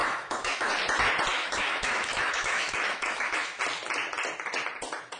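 Audience applauding: many hands clapping, starting abruptly right after the talk ends, then thinning out and stopping near the end.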